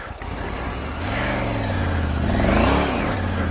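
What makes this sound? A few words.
breathing, motorcycle engine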